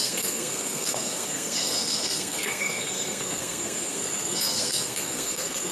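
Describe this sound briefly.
Tropical forest ambience: a steady high-pitched insect drone with scattered bird calls, short whistled notes and quick runs of chirps, and a few sharp taps.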